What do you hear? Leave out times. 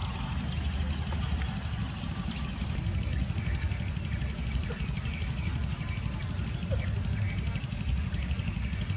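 Low, steady wind rumble on the microphone, with a continuous high chirping from small creatures in the grass and trees behind it.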